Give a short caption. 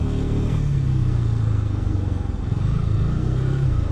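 Motorcycle engine running as it is ridden slowly through a muddy puddle, its pitch rising and falling several times as the throttle is opened and eased off.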